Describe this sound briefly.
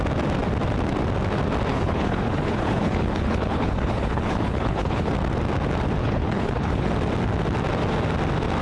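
Formula Easter single-seater race car's engine running at high revs under heavy wind rush on the onboard microphone.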